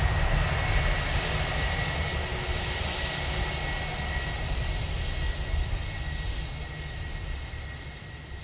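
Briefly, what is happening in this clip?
IAE V2500 turbofan engines of an Airbus A320 running at low taxi power: a steady high whine over a deep rumble that slowly fades.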